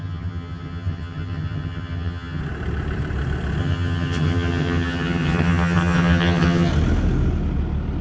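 Road traffic: a steady low engine rumble, with a vehicle passing close by that swells to its loudest about six seconds in and then fades.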